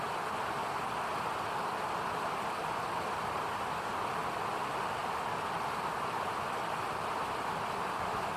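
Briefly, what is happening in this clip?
Shallow mountain river running fast over rocks and stones: a steady, even rush of water.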